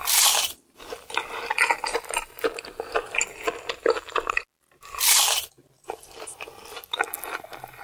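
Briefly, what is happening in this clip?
Close-up chewing of McDonald's chicken nuggets: crunching with wet mouth clicks, in two spells.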